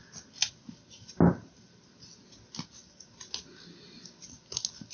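Self-fusing rubber tape being stretched and wound by hand around a speaker field coil: faint scattered clicks and crackles, with one louder thump about one and a half seconds in.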